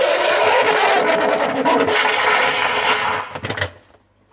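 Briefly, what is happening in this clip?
Pur Steam steamer jetting steam through an angled nozzle into a refrigerator's iced-up defrost drain. A few clicks and knocks come first.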